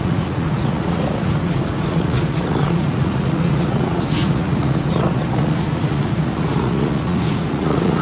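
Siamese cat purring steadily while being stroked by hand, with a few faint brushing sounds now and then.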